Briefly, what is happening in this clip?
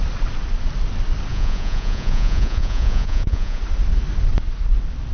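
Wind buffeting the microphone in gusts, over the steady rush of water spilling over a small concrete weir.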